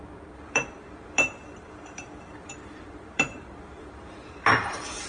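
Small stainless steel bowl clinking against a mug as powdered sugar is tipped in: a few sharp ringing clinks, then a louder knock near the end followed by about a second of soft hiss.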